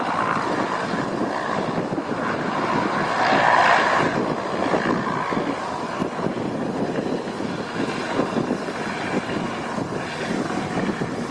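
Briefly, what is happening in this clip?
Antonov An-2's nine-cylinder Shvetsov ASh-62 radial engine and propeller running at taxi power as the biplane taxis and turns, swelling a little now and then.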